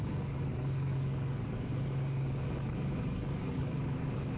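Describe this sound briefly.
Motor vehicle driving through a road tunnel: steady engine and road noise with a low hum that shifts slightly in pitch now and then.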